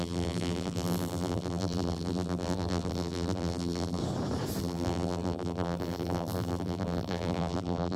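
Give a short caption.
Train rolling along the rails: a steady rumble of wheels on track with frequent clicks and clatter throughout.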